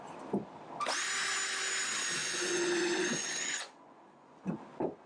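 Cordless drill running for about three seconds, drilling into a wooden bracing for screw pilot holes, with a steady high whine that stops abruptly. Two light knocks follow near the end.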